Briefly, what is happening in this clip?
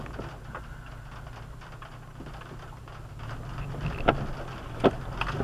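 4x4 SUV crawling along a rough dirt trail: a steady low engine hum with irregular clicks and knocks of gravel and rocks under the tyres and against the body.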